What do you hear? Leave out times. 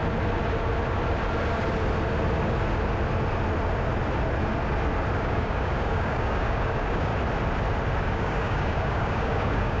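Steady drone and rumble of a moving vehicle, with an even low rumble and a faint steady hum that barely change throughout.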